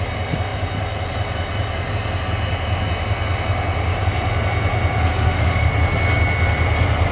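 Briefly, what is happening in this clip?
EMD diesel-electric locomotives passing close by under power.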